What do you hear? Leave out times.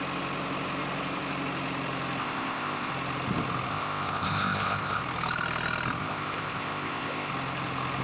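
Diesel engines of a backhoe loader and tractor running steadily, with a few brief knocks.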